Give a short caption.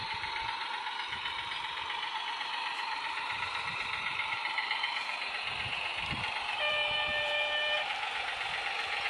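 Simulated diesel engine sound from the onboard sound module of a radio-controlled G-scale Goose model railcar, played through its small speaker as the model runs, its pitch drifting up and down.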